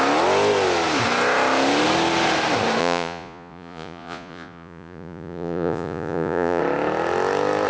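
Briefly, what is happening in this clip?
Cars accelerating hard one after another, engine pitch climbing and dropping back at each gear change. There are three loud runs.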